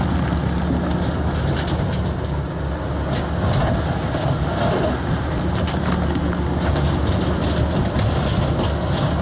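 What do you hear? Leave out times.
Heavy diesel engine of a crawler bulldozer running steadily, with metallic clanks and rattles several times.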